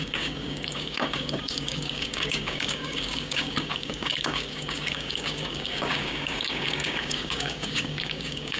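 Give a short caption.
Hands rubbing a thick curd-and-lemon masala marinade into raw chicken in a steel plate: wet squelching and smacking with irregular sharp clicks as fingers hit the metal, over a steady low hum.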